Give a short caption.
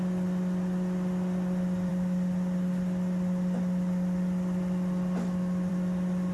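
Steam-engine-driven Waterous circular sawmill running, its belt-driven saw giving a steady hum.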